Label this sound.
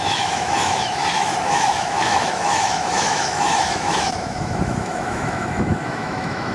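train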